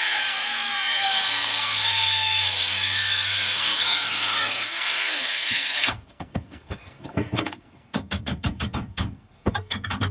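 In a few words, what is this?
angle grinder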